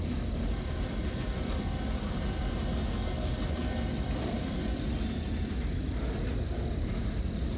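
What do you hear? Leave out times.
Freight cars of a mixed-freight train rolling past at close range: covered hoppers, a tank car and centerbeam lumber flatcars. Their steel wheels make a steady, loud rumble on the rails.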